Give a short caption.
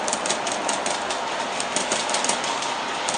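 G-scale model train running past on its track.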